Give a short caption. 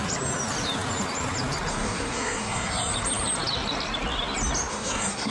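Shallow river flowing over stones with a steady, even rush.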